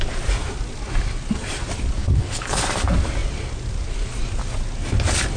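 Someone crawling over the plastic vapor-barrier liner of a sealed crawlspace: irregular crinkling and scuffing of the plastic sheeting under hands and knees, with louder rustles about two, two and a half and five seconds in.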